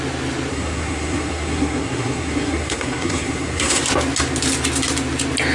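Plastic ration packets being handled: a few short crinkles and clicks, mostly in the second half, over a steady low room hum.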